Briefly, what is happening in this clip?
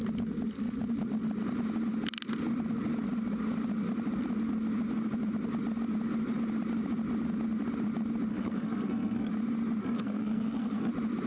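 Riding noise from a moving bicycle on a camera mic, wind rushing over the microphone.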